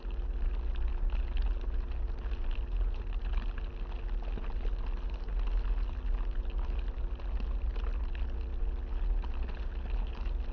Utena, Lithuania, snowflakes on soviet barrack
snowflakes fall on abandoned soviet army building. recorded with two contact mics and electromagnetic antenna priezor
1 December 2018, ~15:00